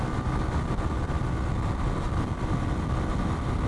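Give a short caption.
Suzuki GS 150 SE's single-cylinder four-stroke engine accelerating hard off a drag-race launch.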